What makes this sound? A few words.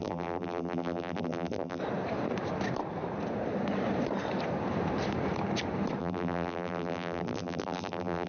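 tennis ball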